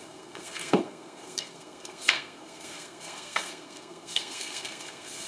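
Books and paper sheets being handled: a closed book set down with a knock about half a second in, then a few lighter taps and paper rustling as sheets are sorted.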